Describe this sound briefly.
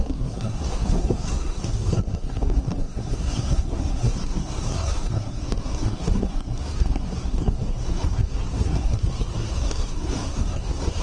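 Homemade mini-tractor's engine running steadily under load as it pulls a potato planter through the soil.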